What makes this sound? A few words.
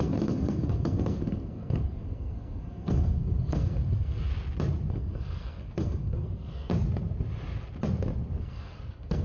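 fireworks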